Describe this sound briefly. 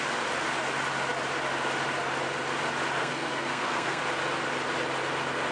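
Boat engine running steadily underway, with water rushing past the hull and wind noise, and a fainter steady high tone on top.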